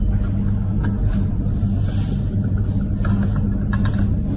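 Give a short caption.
Small screwdriver and wire ends clicking and tapping against a plastic screw-terminal block as a lock wire is fastened: a handful of light, irregular clicks over a steady low hum.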